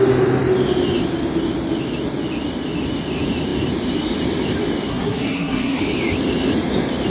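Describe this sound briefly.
Passenger coaches of a departing train rolling past at low speed, their wheels running steadily over the rails.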